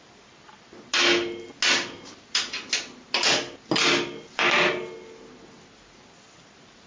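Metal parts of a disassembled vintage compass cutter set down one after another on a workbench top: about eight sharp clanks, each with a short ring, some close together, from about one to five seconds in.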